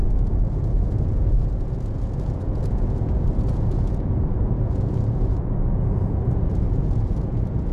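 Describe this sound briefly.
Porsche Taycan Turbo S driving on a rain-soaked road, heard from inside the cabin as a steady low rumble of tyres and wet road with no engine note.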